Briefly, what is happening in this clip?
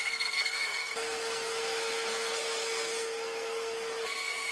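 Bandsaw running and ripping a wood blank into a strip about 15 mm thick: a steady hum with the hiss of the blade in the wood.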